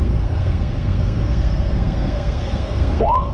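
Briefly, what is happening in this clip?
Steady low rumble of a motorcycle riding in traffic.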